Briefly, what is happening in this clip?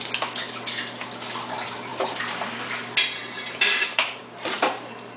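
Chef's knife cutting and chopping through a raw chicken's backbone on a wooden cutting board: crunching of bone with a few sharp knocks of the blade against the board.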